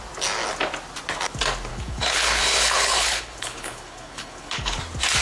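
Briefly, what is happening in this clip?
Ratchet wrench clicking in quick runs as it backs out the bolts holding a Yamaha YZ250F's plastic side number plate, with two rustling, scraping stretches of plastic as the panel is handled.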